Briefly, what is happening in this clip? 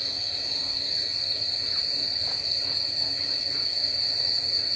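Cricket trilling in one steady, unbroken high-pitched tone, over a faint low background hum.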